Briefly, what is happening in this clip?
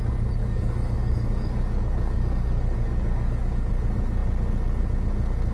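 Single-engine light aircraft's piston engine and propeller running at low power while taxiing, heard from inside the cockpit as a loud, steady drone.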